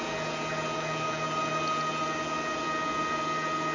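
Stepper motors of a four-axis desktop CNC mill whining steadily as the X and Y axes are jogged by the controller, a constant pitched hum with several steady tones.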